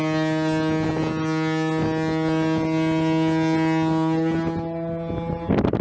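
Ship's horn of the BC Ferries ferry Queen of Cumberland sounding one long, steady, deep blast that stops about five and a half seconds in, followed by a brief rush of wind noise on the microphone.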